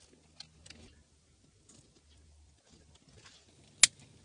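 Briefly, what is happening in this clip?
Small ticks and rustles of hands working a thin USB cable among the wiring and plastic parts under a car's dashboard.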